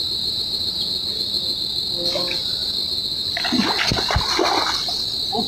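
Shallow river water splashing and sloshing in irregular bursts as a man wades and works his hands in the water under a grassy bank, mostly in the second half. A steady high insect chirring, like crickets, runs underneath.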